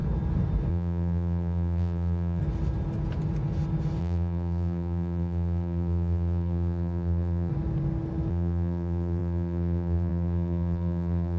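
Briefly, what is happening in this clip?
Airbus A320 engines running at taxi, heard inside the passenger cabin.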